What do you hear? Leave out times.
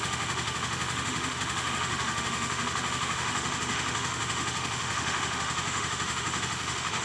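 Engine of a one-bag concrete mixer with a lift attachment, running steadily as it drives the hoist that carries the bucket up the mast.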